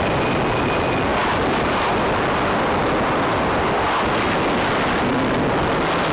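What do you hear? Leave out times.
Steady rushing airflow noise on the onboard microphone of an FPV model plane gliding with its motor off.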